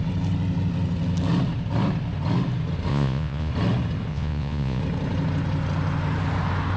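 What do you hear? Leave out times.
Chevrolet Monte Carlo engine idling steadily with a low, even drone.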